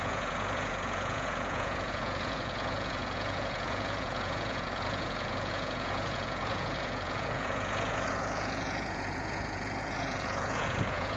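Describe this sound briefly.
KamAZ 55111 dump truck's V8 diesel engine idling steadily while the loaded tipper body is raised.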